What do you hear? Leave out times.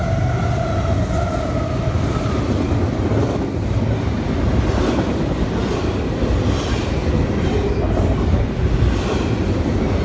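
A train passing through.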